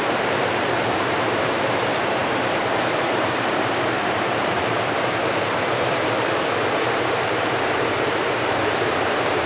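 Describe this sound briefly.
Steady loud noise of running industrial machinery, with a low hum underneath.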